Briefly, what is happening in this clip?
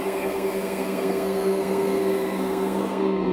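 Simulated tractor diesel engine sound played through the speaker of a Sense Innovations ESS One sound unit on an RC model John Deere 9560RT, its pitch dipping and rising with the throttle.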